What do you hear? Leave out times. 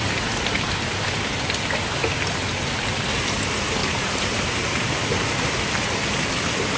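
Rain falling steadily onto a shallow pool of water: an even hiss of rain, with many single drops striking the surface now and then.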